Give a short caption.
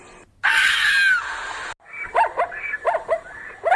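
Animal calls.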